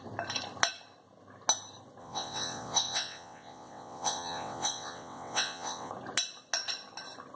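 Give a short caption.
A utensil tapping and scraping marinated meat out of a bowl into an aluminium pressure cooker, a run of light clinks.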